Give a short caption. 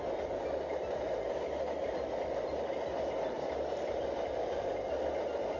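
MSR Dragonfly liquid-fuel stove burning gasoline under a steaming pot, giving a loud, even rushing noise.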